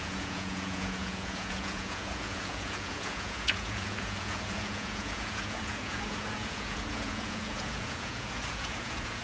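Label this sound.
hiss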